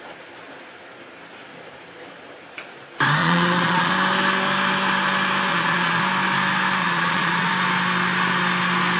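Electric mixer-grinder starts suddenly a little over two and a half seconds in and then runs steadily with a constant motor hum and whine, blending ground biscuit powder and milk into cake batter. Before it starts there is only a faint, quiet background with a small click.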